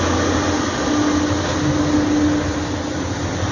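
Caterpillar CAT 320D excavator's diesel engine running under digging load, a steady low drone with a whine that fades out and back in.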